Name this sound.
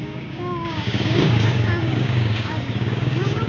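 voices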